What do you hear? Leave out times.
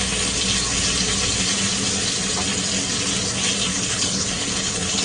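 Salmon fillet frying in oil in a nonstick pan: a steady sizzling hiss.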